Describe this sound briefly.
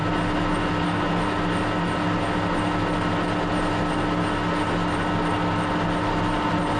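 Metal-turning centre lathe running at a steady speed, its motor and gearing giving a constant machine hum with several held tones.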